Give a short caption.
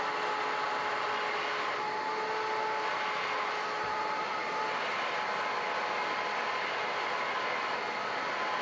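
Vacuum cleaner running with a steady whine and rush of air as its hose nozzle is drawn through a husky's fur; the air noise shifts briefly several times as the nozzle moves over the coat.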